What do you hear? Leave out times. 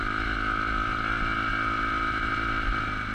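Honda CRF250X dirt bike's single-cylinder four-stroke engine running under way, its revs rising and falling with the throttle.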